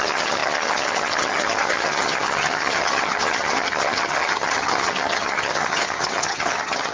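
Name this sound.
applause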